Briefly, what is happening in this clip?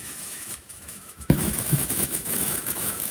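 Cardboard box flaps and paper rustling and scraping as a box is opened by hand, with many small clicks and crackles.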